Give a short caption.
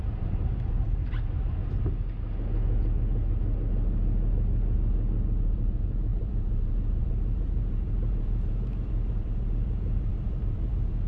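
Fishing boat's engine running steadily while underway.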